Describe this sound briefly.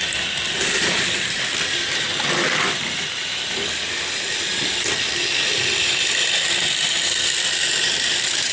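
Battery-powered toy trains running on plastic track.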